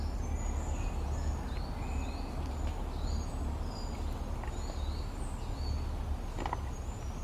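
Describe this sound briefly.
Woodland birdsong: many short high chirps and trills from small birds, scattered throughout, over a steady low rumble.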